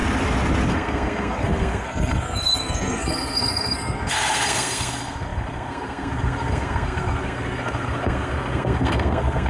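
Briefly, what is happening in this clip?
Rear-loading recycling truck's diesel engine running.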